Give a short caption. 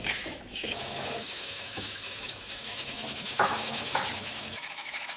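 Kitchen cooking sounds: an enamel pot of water bubbling on a gas stove, with pot and utensil noises.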